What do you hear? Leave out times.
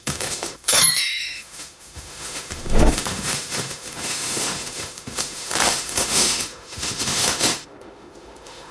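Laptop box packaging being torn open and handled.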